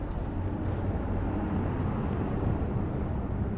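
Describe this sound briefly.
Road traffic on a wide city arterial road: cars and other motor vehicles pass in a steady stream, with a low engine hum. Louder passes swell and fade several times.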